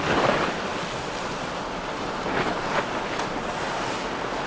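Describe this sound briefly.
Rushing sea water and breaking wash against a motor yacht's hull in a choppy inlet, with wind buffeting the microphone.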